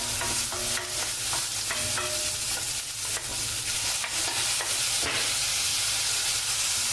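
Chopped onions sizzling in hot oil in a kadai, with a wooden spatula scraping and stirring them in short strokes. Chopped tomatoes are tipped in about halfway through, and the sizzling and stirring go on steadily.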